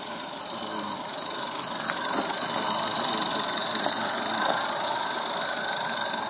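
Garden-scale locomotive hauling coaches running past close by: a steady hiss-like running sound that swells to a peak about halfway, fades, and cuts off shortly before the end.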